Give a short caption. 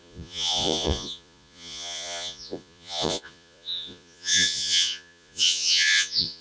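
Cow being milked by hand.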